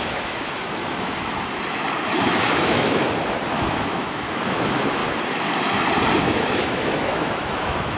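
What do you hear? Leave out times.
Small sea waves breaking and washing up on a sandy shore.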